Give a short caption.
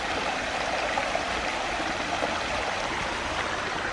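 Small shallow creek running steadily over rocks and a little waterfall, an even rush of flowing water.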